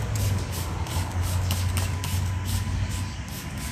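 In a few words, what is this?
spray bottle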